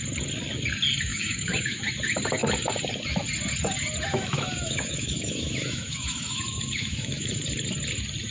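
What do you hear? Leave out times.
Birds chirping in a steady background chorus.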